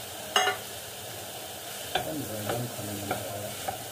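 A spatula stirring chicken tikka pieces and masala in a nonstick frying pan: soft knocks and scrapes against the pan about every half second from about two seconds in. A single sharper click comes about half a second in.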